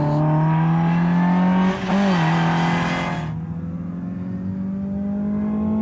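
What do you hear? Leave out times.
Skoda Favorit's four-cylinder petrol engine driven hard.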